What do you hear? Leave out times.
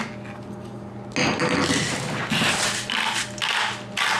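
Hand-twisted pepper mill grinding black pepper, a run of short gritty crunching clicks.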